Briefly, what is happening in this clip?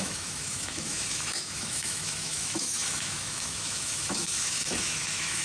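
Pork chunks sizzling steadily in their own rendered fat in a steel wok.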